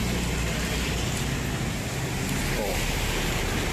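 Steady hiss of rain with a low hum underneath.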